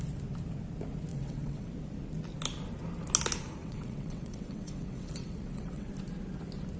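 Two kittens chewing and crunching dry kibble, with a few sharper crunches about halfway through, over a steady low hum.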